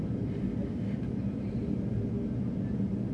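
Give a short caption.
Steady low drone inside the cabin of an MD-80 airliner climbing after takeoff, from its two rear-mounted Pratt & Whitney JT8D turbofans at climb power, with a few faint steady tones in the hum.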